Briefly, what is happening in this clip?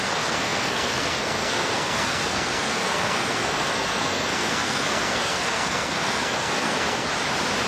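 Big Drop Two rapid in high water: the big standing waves of whitewater rushing, a steady, loud and even noise with no breaks.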